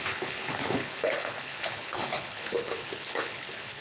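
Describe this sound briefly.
Sliced onions and turmeric sizzling in hot mustard oil in a metal kadhai, a steady hiss with scattered pops.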